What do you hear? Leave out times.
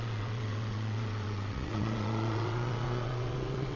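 Suzuki GSX-R1000 K6's inline-four engine pulling through a run of bends at moderate revs. Its pitch rises under throttle and sags off between corners several times, with a steady wind rush over the microphone.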